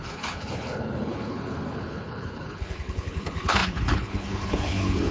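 Honda Vision scooter's single-cylinder engine running after a valve replacement: a rapid low putter sets in about halfway through, with a brief louder burst just after it starts.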